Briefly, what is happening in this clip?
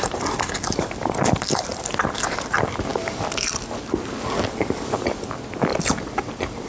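Chewing and crunching chunks of ice from an Icebox frozen ice cup.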